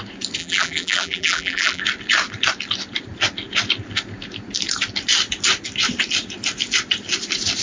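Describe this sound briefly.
Close-miked eating of chicken liver and gizzard curry with rice, green chillies and raw onions: a steady run of biting and chewing, with many sharp, wet mouth clicks and crunches.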